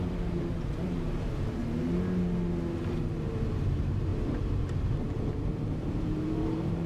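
Mazda MX-5 (NB) engine heard from inside the cabin, pulling hard on a wet track with its pitch rising and falling as the revs change.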